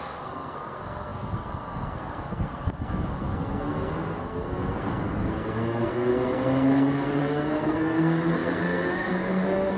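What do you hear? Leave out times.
Irish Rail 8300 class DART electric multiple unit standing at the platform with a steady electrical hum.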